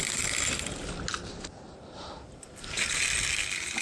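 Jacket fabric rustling against a body-worn camera microphone while an angler casts a spinning rod, over a low rumble of wind on the microphone. A sharp click sounds about a second in, and the rustling stops for about a second midway.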